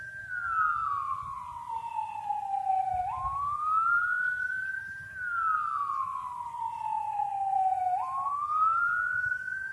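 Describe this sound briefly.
Siren wailing in a slow, even cycle.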